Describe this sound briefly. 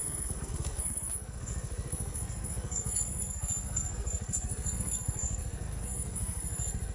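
Trials motorcycle engine running as it rides a rough dirt trail, heard from the onboard camera with a heavy, uneven low rumble. A thin, very high squeal comes and goes over it, wavering in pitch.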